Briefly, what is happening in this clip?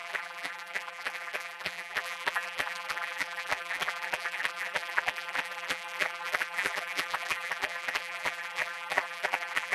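A large audience applauding: a dense, steady standing ovation of many hands clapping.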